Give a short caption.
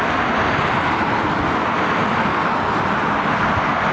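Jet engine roar of a Boeing 777-300ER's GE90 engines as the airliner rolls out along the runway after landing: a steady rushing roar that swells and eases slowly.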